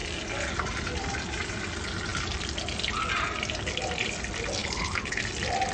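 A tempering of mustard seeds, dried red chillies and curry leaves sizzling and crackling in hot oil in a small pan, as it is spooned over a yellow curry.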